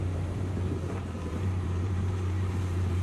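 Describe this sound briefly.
Komatsu PC210 hydraulic excavator's six-cylinder diesel engine running steadily under digging load, a deep even hum.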